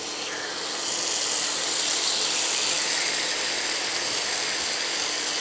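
Tandoori-marinated beef sizzling in hot oil in a frying pan as it is tipped in. The sizzle starts as the meat hits the oil, grows louder about half a second in, then holds steady.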